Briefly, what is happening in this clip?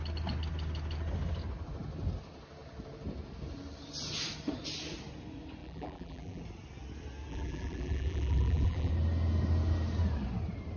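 Front-loading garbage truck with a cart-tipping can on its forks.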